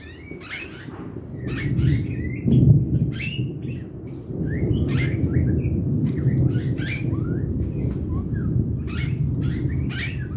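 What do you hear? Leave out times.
Caged jalak rio-rio myna calling: a continuous run of short, sharp squawks, chirps and whistled notes.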